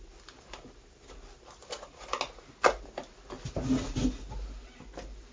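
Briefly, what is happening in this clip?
Old cork filler being scraped and picked out of the bottom of a Goodyear-welted shoe: scattered small clicks and scrapes.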